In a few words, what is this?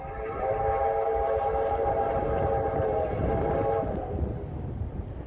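train whistle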